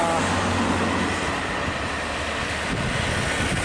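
A bus horn sounding with several pitches together, sagging slightly in pitch, stops about half a second in. After that come the low rumble of diesel bus engines and road noise as the coaches pass.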